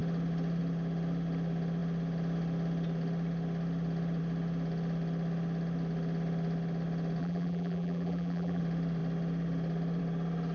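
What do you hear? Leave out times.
An engine idling steadily, a droning hum that holds one unchanging pitch.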